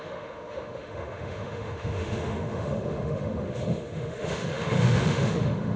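Rumble of a passing engine, building up to its loudest about four and a half seconds in and then dropping away.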